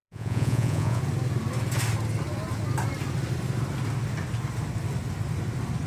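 Street noise: a steady low rumble of motor traffic with faint voices of people around. A short hiss about one and a half seconds in and a click about a second later.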